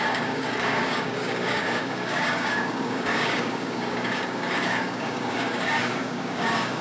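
Marvel metal-cutting band saw cutting through a metal bar: a steady sawing noise from the blade in the cut.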